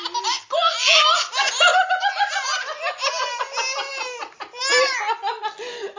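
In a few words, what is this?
baby laughter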